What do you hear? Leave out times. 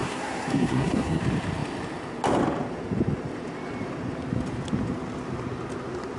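2004 Cadillac CTS engine idling steadily, heard up close with the hood open, with a thin steady whine over the running.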